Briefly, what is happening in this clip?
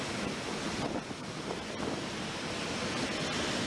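Class 18E electric locomotive standing, its cooling blowers running with a steady, loud rushing noise.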